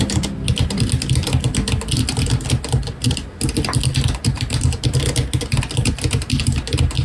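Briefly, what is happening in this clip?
Fast, continuous typing on a Ferris Sweep 34-key split keyboard, at about 77 words per minute.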